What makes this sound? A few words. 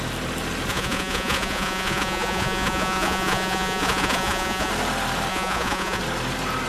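tractor engine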